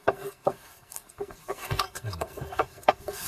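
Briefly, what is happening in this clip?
Metal parts being handled and shifted by gloved hands: scattered light clicks and knocks, with a few short low mutters from the man in between.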